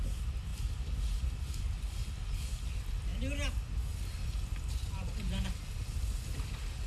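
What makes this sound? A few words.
frying fish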